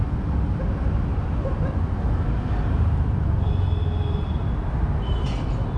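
Steady low rumble of road traffic, with faint brief high-pitched tones about three and a half seconds in and again about five seconds in.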